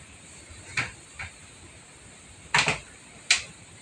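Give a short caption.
Scattered faint, sharp clicks and small taps, about seven at uneven intervals.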